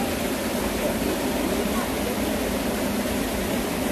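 Steady rush of a shallow mountain stream flowing over rocks, a constant even noise with no breaks.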